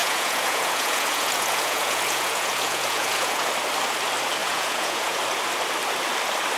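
Shallow brook running over rock ledges and riffles: a steady, even rush of water.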